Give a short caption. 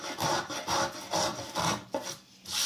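Small hand plane shaving the rounded wooden roof of a toy bus in quick, repeated strokes, each one a short scrape of the blade across the wood.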